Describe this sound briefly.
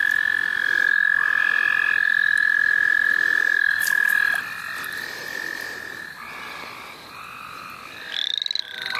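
Spring night chorus of frogs and toads.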